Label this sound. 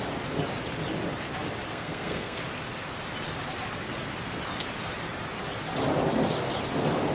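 thunderstorm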